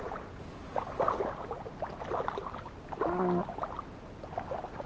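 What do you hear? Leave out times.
Water sloshing and splashing in shallow marsh water as someone wades through it.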